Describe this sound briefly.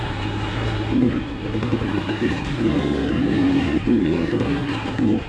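KTM dirt bike engine revving up and dropping back again and again as the rider works the throttle on a tight, rutted trail, picked up close by a helmet-mounted camera.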